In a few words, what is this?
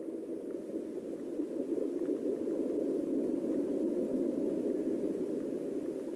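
underwater noise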